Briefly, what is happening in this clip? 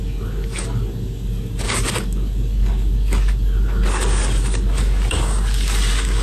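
Rustling and scraping of plastic fashion dolls and their fabric dresses being handled, in irregular bursts.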